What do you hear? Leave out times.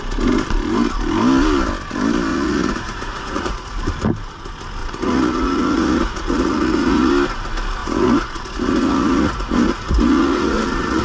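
Dirt bike engine under hard riding, revving up and dropping back again and again as the throttle is worked. Sharp knocks and rattles come through it now and then.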